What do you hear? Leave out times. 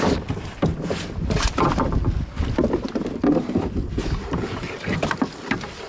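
Irregular knocks and bumps on a wooden rowboat's hull and boards, with rustling, as a landing net holding a pike is hauled aboard and set down in the boat.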